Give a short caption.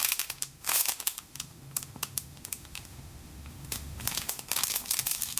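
Clear plastic bag crinkling as hands turn over and press a foam fruit-pizza squishy sealed inside it. The crackling comes in two spells.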